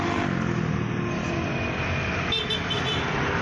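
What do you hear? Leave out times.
Road traffic passing close by: a heavy truck's engine running under the hum of passing scooters and motorcycles.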